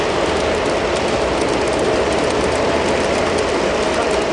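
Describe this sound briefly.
Long G scale model freight trains rolling past on garden railroad track: a steady rolling rumble of wheels on rail, with many small rapid clicks.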